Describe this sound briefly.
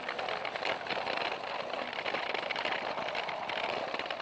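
Plarail battery-powered toy train running along plastic track: a steady whir with frequent irregular clicks.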